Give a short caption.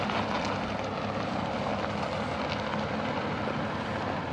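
Ex-military 5-ton 6x6 truck's engine running steadily as the truck turns and pulls away along the road shoulder, with a few short clicks.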